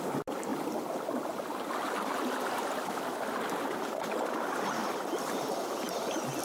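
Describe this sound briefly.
Small sea waves washing and gurgling against shore rocks, swelling and falling in uneven surges.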